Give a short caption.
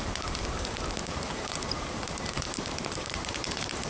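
Small dog eating meat scraps from a wooden bowl.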